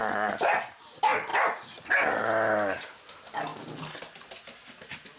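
Staffordshire bull terrier puppy barking: a string of loud barks, some drawn out, in the first three seconds, then fainter and fading.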